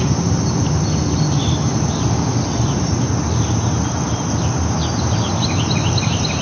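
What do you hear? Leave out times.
Park ambience: a steady high-pitched insect chorus, with birds chirping in short rapid series now and then, over a low steady rumble of city background noise.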